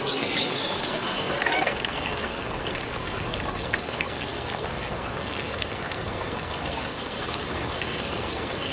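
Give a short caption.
A steady rushing hiss throughout.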